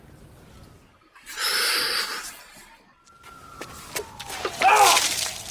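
Paint dumped over a man lands as a splash lasting about a second. A few seconds later comes a short gasping vocal cry that bends in pitch.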